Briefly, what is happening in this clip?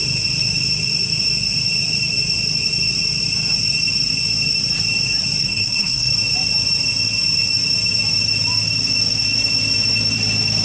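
Steady, high-pitched drone of insects holding several even tones throughout, with a low hum underneath.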